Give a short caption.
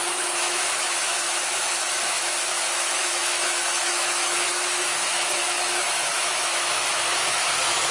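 Washer assembly machine running, its vibratory bowl feeders humming while the metal washers in them rattle and hiss in a steady dense clatter.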